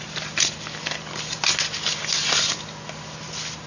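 Paper leaflets rustling and flicking as they are handled, with a few sharp crackles a little past the middle, over a steady low hum.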